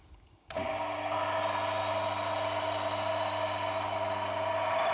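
Electric drive motor of a Brugger-type lubricant wear-test machine switched on about a second in and running steadily, turning the test bearing in its oil bath: a deep hum with a steady mid-pitched whine.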